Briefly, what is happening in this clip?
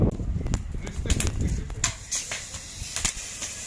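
Wooden garden furniture burning, crackling and popping, under a steady hiss of a hose spraying water onto the flames.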